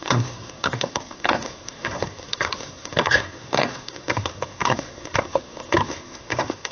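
Irregular clicking and scuffing, about two a second, with soft low thumps underneath.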